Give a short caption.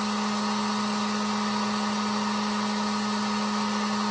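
Harbor Freight 1500-watt heat gun running steadily, loud: fan motor hum over rushing hot air, used to heat a powder-painted jig head.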